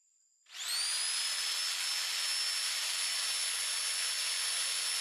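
Electric jigsaw cutting a vent hole in the side of a black plastic bin. The motor starts with a rising whine about a second in, runs steadily, then winds down with a falling whine near the end.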